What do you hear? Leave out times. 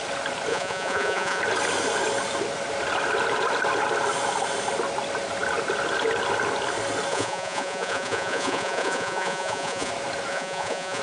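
Underwater scuba breathing through a regulator.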